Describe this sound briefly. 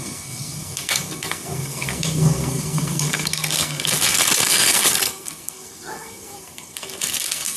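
Plastic instant-noodle packet crinkling as it is handled and opened.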